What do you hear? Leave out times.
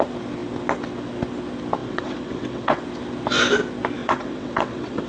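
Bubbles of a round silicone push-pop fidget toy being pressed through one at a time with the fingers.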